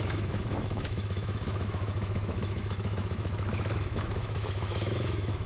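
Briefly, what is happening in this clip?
Four-stroke pit bike engine running at a fairly steady pitch as the bike is ridden over a rough dirt trail, with knocks and rattles from the bike over bumps now and then.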